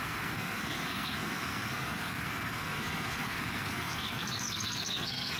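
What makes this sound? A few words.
songbird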